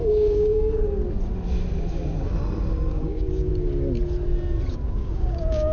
grey seal soundscape ... mainly females and pups ... parabolic ... bird calls from ... skylark ... wagtail ... redshank ... linnet ... pied wagtail ... curlew ... starling ... all sorts of background noise ... and a human baby ...